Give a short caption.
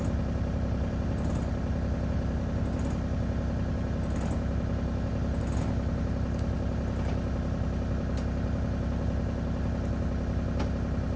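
An engine idling steadily, with a low even hum.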